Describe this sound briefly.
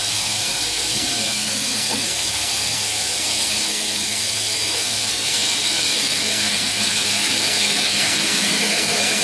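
Steady hiss of a belt grinder running.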